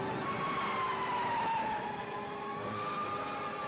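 Old black-and-white sci-fi film soundtrack: a wavering high whine that slowly falls and then rises again, over a steady hiss and rumble, during a flying-saucer attack scene.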